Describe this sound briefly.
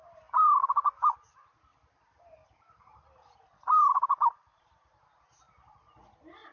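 Zebra dove (perkutut) cooing.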